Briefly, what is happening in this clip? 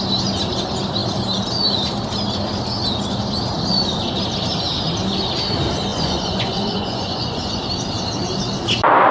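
Common redpoll calling: a quick run of short, high chirps repeating throughout.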